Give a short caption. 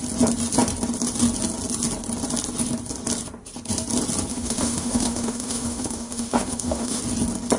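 Stone pestle crushing and grinding roasted coffee beans in a stone mortar: a continuous gritty crunching and scraping, broken by a few brief pauses.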